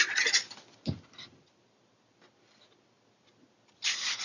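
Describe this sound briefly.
Sheets of paper and cardstock rustling and rubbing as they are handled, glued and slid across a cutting mat, with a light tap or two.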